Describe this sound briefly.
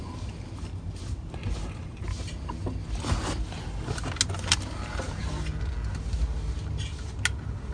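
Hands working wires and a soldering iron under a dashboard: scattered light clicks and rattles of handling.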